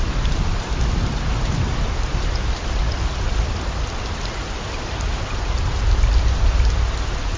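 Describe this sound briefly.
Steady rain noise, a dense even patter.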